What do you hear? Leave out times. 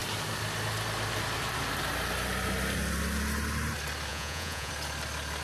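Jeep Wrangler Rubicon engine pulling slowly along a muddy dirt trail, a steady low hum that grows louder as it approaches.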